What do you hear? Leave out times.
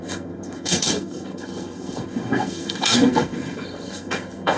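Metal spoon and fork clinking and scraping on a ceramic plate in scattered runs of sharp clicks.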